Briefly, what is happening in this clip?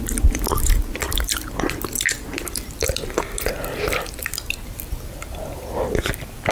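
Close-miked mouth sounds: a dense, irregular run of wet clicks and smacks with chewing, and a few soft low bumps on the microphone.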